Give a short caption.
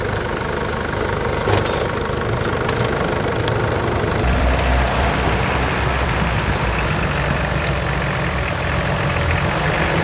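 Off-road 4x4 engines running at low revs as the vehicles crawl through snow.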